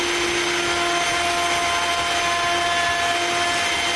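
Electric router running with a steady whine, cutting a round-over along the edge of a small wooden catch.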